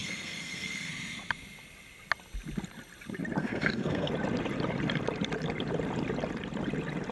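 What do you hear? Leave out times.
Scuba diver breathing through a regulator underwater.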